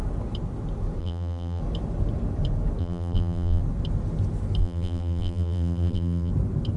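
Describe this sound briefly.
Inside the cabin of a 2023 Suzuki Swift with a 1.2-litre petrol engine and manual gearbox.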